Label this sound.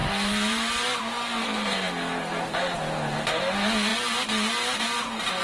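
car engine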